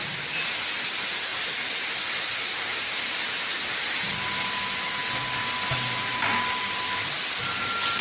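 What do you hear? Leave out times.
Heat transfer machine for 5-gallon plastic water bottles at work: a steady hiss with clicks and clunks from its mechanism and several short beeps.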